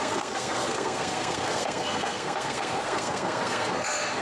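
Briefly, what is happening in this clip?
Steady mechanical clatter and rumble from the pumping-station machinery, with frequent small clicks and knocks through it.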